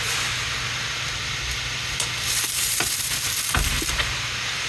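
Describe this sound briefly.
Soft peeling and rustling with scattered light clicks as stencils are lifted off a tacky, paint-coated gel plate and laid aside.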